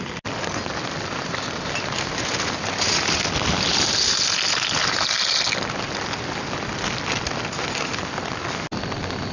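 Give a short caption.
Steady rain on a tent fly mixed with the hiss of a small canister gas stove burning under a pot of water.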